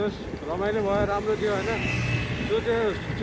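A person's voice talking in short phrases over a continuous low rumble of road and wind noise, as from riding in traffic.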